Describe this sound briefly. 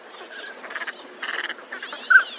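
Northern pintails calling: short whistled notes, irregular and sometimes in quick pairs, mixed with higher, hoarse chattering calls.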